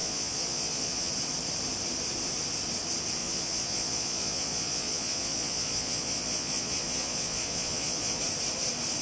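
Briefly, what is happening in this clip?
Dense, steady high-pitched chorus of insects chirring.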